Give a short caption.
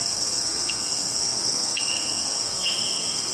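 A steady, high-pitched chorus of crickets.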